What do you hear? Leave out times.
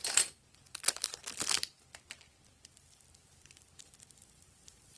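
Slime and soft clay handled in a glass bowl: scattered sticky clicks.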